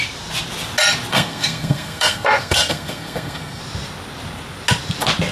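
Metal engine parts clinking and clanking as they are shifted and picked up, a string of sharp knocks, most of them between about a half and two and a half seconds in and a few more near the end.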